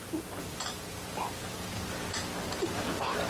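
Low steady hum with a few faint, scattered taps and knocks.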